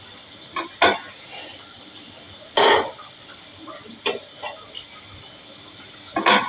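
Stainless steel slotted spoon clinking against a steel pot while lifting gujiyas out of sugar syrup: a handful of sharp metal knocks, the loudest about three seconds in and two close together near the end.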